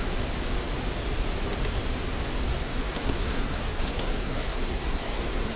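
Computer mouse button clicking: about five quick double ticks, each a press and release, spread over several seconds, over a faint steady low hum.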